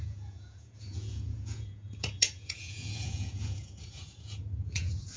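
Utility knife blade drawn through card along a ruler: a click about two and a half seconds in, then a scratchy cutting stroke of about a second, and a second stroke near the end.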